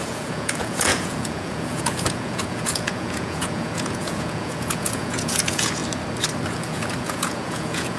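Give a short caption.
Irregular sharp clicks, taps and light knocks as a partly disassembled metal laptop chassis and its attached display are handled, turned over and set down on a workbench.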